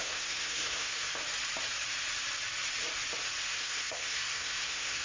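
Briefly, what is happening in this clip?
Ground beef and Italian sausage sizzling steadily in a skillet over high heat.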